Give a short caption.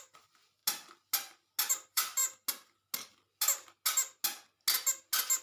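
Toddler's squeaker sandals squeaking with each small step in a baby walker.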